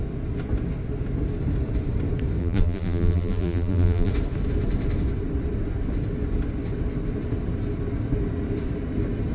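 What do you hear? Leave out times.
Steady low rumble of engine and road noise inside a London bus under way.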